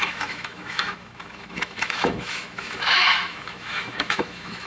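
Cardboard box being opened by hand: flaps and a sheet of paper rustling, with a few light knocks and taps. The loudest part is a short burst of rustling about three seconds in.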